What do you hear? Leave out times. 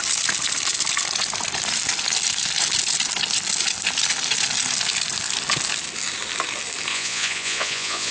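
Food frying in a hot pan: a loud, dense crackling sizzle.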